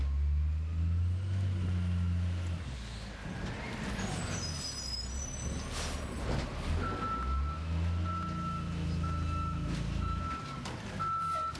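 Diesel engine of a Peterbilt 320 automated side-loader garbage truck running, with a brief high squeal about four and a half seconds in and an air brake hiss about a second later. Then a backup alarm beeps five times as the truck reverses.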